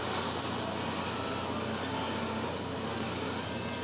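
Steady low hiss with a faint low hum: quiet room tone, with no distinct events.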